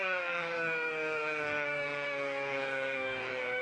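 Spanish-language TV commentator's long, drawn-out shout of "gol" for a penalty kick just converted. It is one held note that slides slowly down in pitch.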